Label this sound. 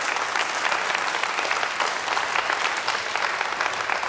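applause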